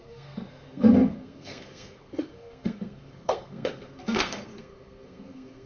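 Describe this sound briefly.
Kitchen handling noise: scattered knocks and clicks of utensils and cookware around a pan on a gas stove.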